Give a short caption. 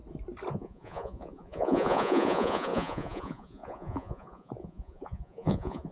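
A halibut thrashing at the surface beside an inflatable dinghy, splashing water as it is netted. The splashing comes in two spells.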